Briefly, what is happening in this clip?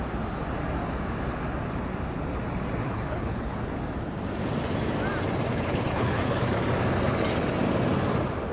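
Open-air ambience on a busy air show ramp: a steady rumbling background with the voices of people milling about.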